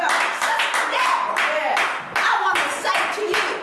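Hands clapping about three times a second, not quite evenly, under a woman's loud preaching voice.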